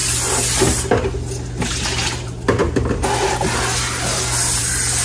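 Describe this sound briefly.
Kitchen sink tap running with water splashing, in uneven spurts, as a container is rinsed out to clear away leftover seasoning.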